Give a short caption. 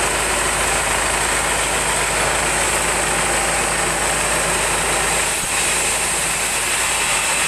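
Band sawmill running steadily as its blade cuts lengthwise through a large mahogany log.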